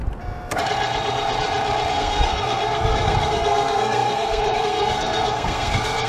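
A 1.5-horsepower MEAT! Your Maker electric meat grinder switches on about half a second in and then runs evenly with a steady whine while grinding cold venison trim.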